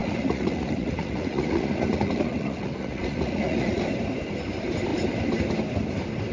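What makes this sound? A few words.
passenger train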